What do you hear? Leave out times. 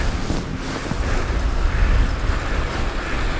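Wind buffeting a GoPro microphone while riding an electric mountain bike: a loud, uneven low rumble.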